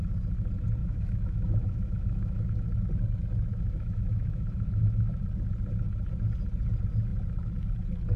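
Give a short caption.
Wind buffeting an action camera's built-in microphone: a steady low rumble.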